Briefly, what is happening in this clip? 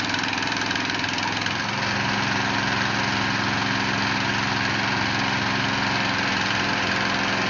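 Small 9 hp engine of a towable mini backhoe running steadily while it drives the hydraulics that work the boom.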